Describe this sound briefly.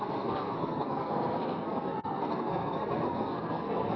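Steady rushing noise of a gravity tricycle rolling fast downhill on a wet road: the wheels' road noise mixed with wind.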